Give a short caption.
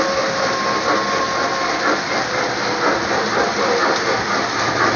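Model electric trains running on the layout's track: a steady, dense clatter of wheels and gearing, with a few faint held tones through it.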